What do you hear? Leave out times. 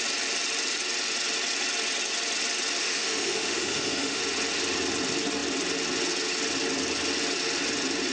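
South Bend 8K lathe running steadily while parting off a workpiece: continuous motor and gear noise with the cutting sound of the parting tool.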